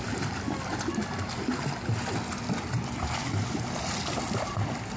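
Pool water splashing irregularly as a child kicks his legs while holding onto a foam float mat.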